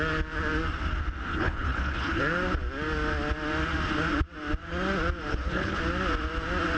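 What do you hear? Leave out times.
Motocross dirt bike engine revving up and falling off again and again as the rider works the throttle around the track, with a couple of brief cut-offs, heard from a helmet-mounted camera.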